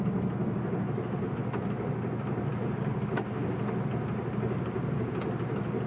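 Heavy-duty engine lathe running under power, a steady mechanical hum from its drive and gearing, with a few light clicks.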